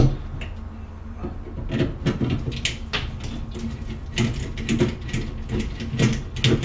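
Irregular small clicks and scrapes of a screwdriver working a GFCI receptacle's mounting screws, and of the receptacle being pulled out of a steel electrical box.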